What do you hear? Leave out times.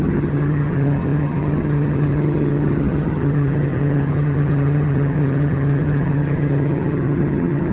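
Tecnam P2008's Rotax 912 four-cylinder engine and propeller droning steadily in flight, heard from inside the cockpit.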